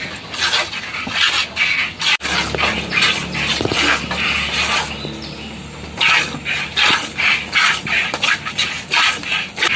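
Milk squirting from a cow's teats into a plastic bucket during hand milking: a quick, even run of short hissing squirts, two or three a second.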